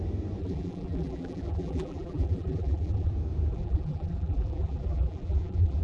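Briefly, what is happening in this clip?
Jet airliner cabin noise while taxiing on the ground.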